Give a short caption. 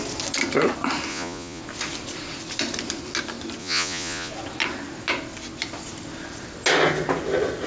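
Metal hand tools and small steel parts of a Grizzly G0752 lathe's cross slide clinking and knocking as it is taken apart by hand: irregular sharp clinks and taps in scattered clusters, over a faint steady hum.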